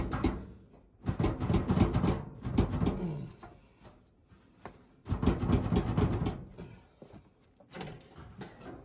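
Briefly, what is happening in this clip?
Sheet-metal inner unit of a Suburban RV propane furnace scraping and clanking against its outer box as it is yanked and pried at. It is stuck and won't slide out.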